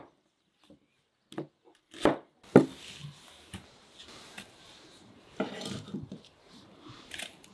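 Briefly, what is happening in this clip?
Knife cutting an onion on a wooden chopping board.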